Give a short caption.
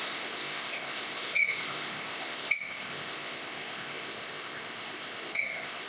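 Hand-cranked chrome pasta machine rolling a sheet of dough, giving three short metallic clicks with a slight ring.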